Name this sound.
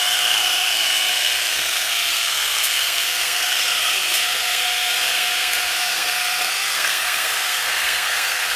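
grooming appliance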